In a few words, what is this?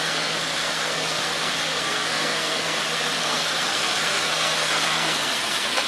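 car engine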